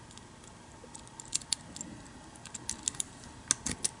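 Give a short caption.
Steel lock pick and tension wrench working the pins of a five-pin rim cylinder with a Yale keyway: light, irregular metallic clicks and scrapes as the pins are lifted and set one by one.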